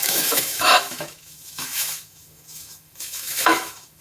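Cling film crinkling and crackling as it is peeled open from around a rolled tortilla wrap, in a few irregular bursts with a sharper crackle about three-quarters of the way through.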